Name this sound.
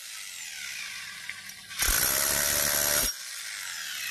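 electric drill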